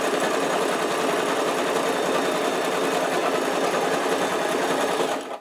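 Brother JS-23 household sewing machine sewing a wide zigzag stitch, running steadily without knocking, then stopping abruptly about five seconds in. The even run means the shuttle no longer binds.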